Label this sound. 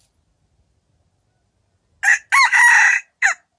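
rooster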